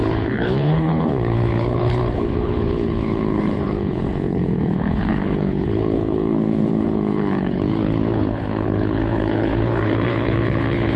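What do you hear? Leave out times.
Honda CRF125F's single-cylinder four-stroke engine running hard under a rider on a motocross track, its pitch rising and falling as the throttle opens and closes and the gears change.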